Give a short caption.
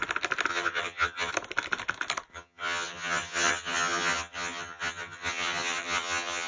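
Foil-lined pouch crinkling and crackling without a break as it is shaken and squeezed to empty protein powder into a jar.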